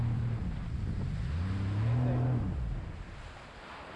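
Sea-Doo GTI 130 jet ski's Rotax 4-TEC four-stroke engine running under throttle with water rushing past. The throttle eases off, revs up again for about a second around two seconds in, then drops back to a low run as the craft slows. Two short high beeps near the end.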